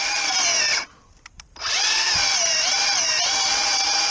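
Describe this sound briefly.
Worx WG322 20V cordless electric chainsaw with a 10-inch bar, running under load as it cuts through a thick log of hard, solid wood: a steady motor-and-chain whine.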